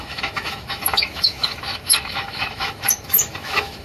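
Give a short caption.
Small metal clicks and taps from hands working a rusty pipe flange and bolts against an irrigation pump's flange, scattered irregularly.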